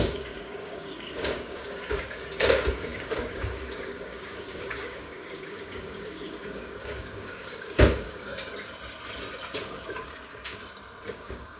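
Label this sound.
kitchen sink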